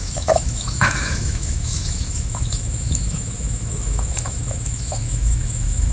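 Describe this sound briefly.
Hands groping in shallow muddy water, with small splashes, drips and squelches that come in short bursts.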